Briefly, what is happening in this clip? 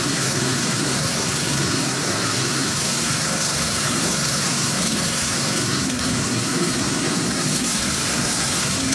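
Briggs & Stratton 17.5 HP single-cylinder engine on a Craftsman LT 2000 lawn tractor, running just after starting.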